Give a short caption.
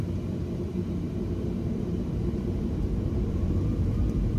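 Boeing 737-700's CFM56-7B jet engines heard from inside the cabin.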